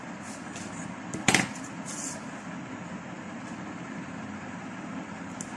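A plastic bottle cap and a metal scissor blade being handled, with one sharp click a little under one and a half seconds in and a few faint ticks, over a steady low hum.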